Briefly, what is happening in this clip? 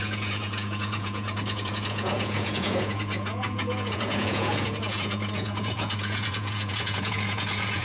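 A motor-driven woodworking machine running with a steady hum while a tool scrapes and rasps continuously against the wood being shaped.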